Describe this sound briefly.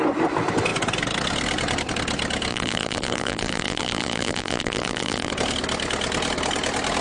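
Cold start of a 1974 Case tractor's 2-litre diesel engine at −9 °C, helped by a shot of ether because it has no glow plugs. A few sharp clicks as the starter is jumped.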